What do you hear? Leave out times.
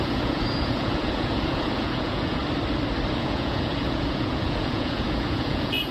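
Water rushing out of the Srisailam dam's open spillway gates and crashing into the river below, a steady loud roar.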